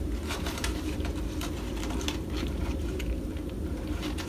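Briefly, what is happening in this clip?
Kittens moving about, eating dry kibble and digging in cat litter: faint scattered clicks and scratching.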